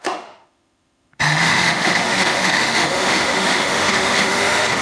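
Two sharp clicks, then about a second and a half in a Philips blender's motor starts abruptly and runs at a steady speed, grinding peas, mushrooms and spices in its small chopper jar.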